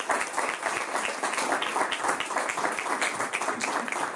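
A small group of people applauding with many overlapping hand claps, cutting off suddenly near the end.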